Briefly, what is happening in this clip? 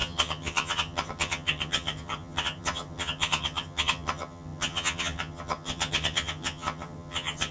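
Continuous typing on a Meridian custom mechanical keyboard with lubed JWK H1 linear switches, an FR4 plate in a top mount and GMK ABS keycaps: a dense run of keystroke clacks with a few brief pauses.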